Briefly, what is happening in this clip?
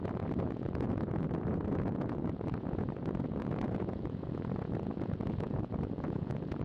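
Loud, steady wind rush buffeting the onboard camera of a radio-controlled model plane in flight, mixed with the noise of its motor and propeller.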